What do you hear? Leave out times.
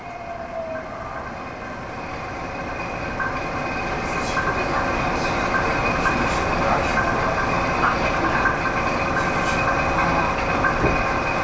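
Subway train pulling away and gathering speed, heard from inside the car.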